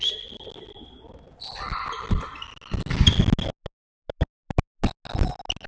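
Basketball bouncing on a hardwood gym floor as a player dribbles: a run of sharp, irregular bounces in the second half, with the sound cutting out between them. A thin high steady tone sounds briefly near the start.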